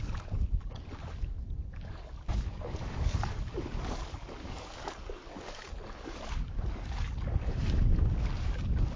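Wind buffeting the microphone with a heavy low rumble, over irregular splashing of feet wading through shallow water.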